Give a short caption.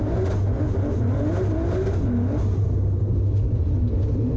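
Roughly 800-horsepower BMW E46 wagon drift car heard from inside the cabin, its engine revs climbing and dropping again and again over a steady low drone.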